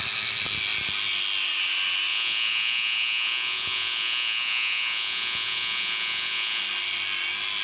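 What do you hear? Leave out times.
Angle grinder grinding the welded steel frame of a homemade C-clamp, a steady loud whine that sags in pitch as the disc bears on the metal.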